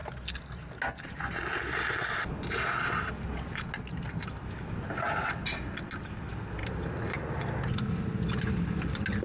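Chopsticks clicking and scraping against a bowl and a metal cooking pot while food is eaten and stirred, in many short irregular taps. A low steady hum builds near the end.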